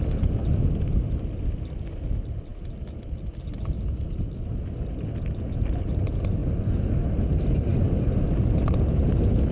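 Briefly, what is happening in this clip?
Wind rushing over the microphone and bicycle tyres rumbling on a dirt trail during a fast downhill ride, with scattered clicks and knocks from bumps.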